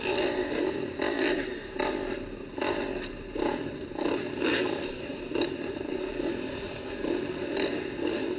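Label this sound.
dirt bike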